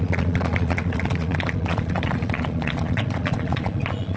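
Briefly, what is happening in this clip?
Indistinct voices in the background over a steady low hum that sounds like an engine running.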